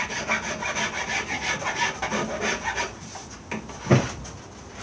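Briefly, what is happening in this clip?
Hand file rubbing on a carved wooden woodcock head, in spells of quick back-and-forth strokes with short pauses between, shaping the wood and taking its square edges off.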